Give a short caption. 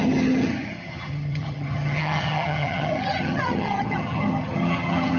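Rally car engine revving hard, its pitch climbing and dropping again and again as it is driven sideways through the tyre-marked course, with tyre squeal over it.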